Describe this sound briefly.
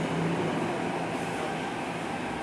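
Tokyo Metro 05 series subway train (set 14, car 05-214) running through the tunnel, heard from inside the car: a steady rumble of wheels on rail with motor and running noise.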